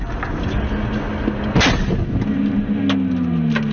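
A car crash recorded by the car's dash cam: a sharp bang at the start, then a heavier crash of impact about two seconds in. Scattered knocks and clatter follow, with a low tone sliding down in pitch.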